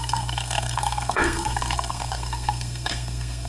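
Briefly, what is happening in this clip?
Cola being poured from a can into a glass: the liquid running and spattering into the glass, with several sharp clicks.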